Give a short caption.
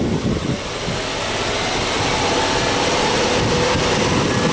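Subaru Legacy B4 2.5i's EJ25 flat-four boxer engine idling steadily.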